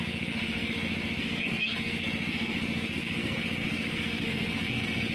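Diesel engine running steadily at an even, pulsing idle, with a short high chirp about two seconds in.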